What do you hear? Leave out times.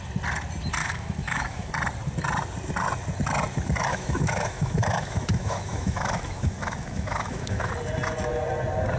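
Horse cantering on turf.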